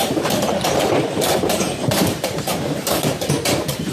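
Wooden chess pieces clicking down on a board as they are set back up after a blitz game, a quick irregular run of knocks.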